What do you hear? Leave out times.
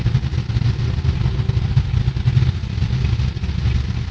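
Steady low rumble of road traffic.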